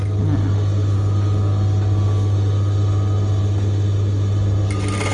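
Singer 3191D200A electric sewing machine running steadily while stitching a long straight seam, with a constant low motor hum. The sound turns duller shortly after the start and brightens again about four and a half seconds in.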